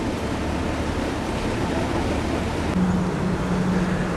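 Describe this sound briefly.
Steady rushing noise of wind and water on the open top deck of a moving river cruise boat, with the boat's low engine hum underneath, slowly growing louder.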